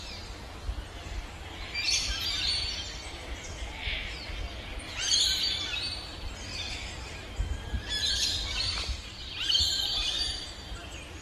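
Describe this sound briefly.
Newborn lion cubs mewing.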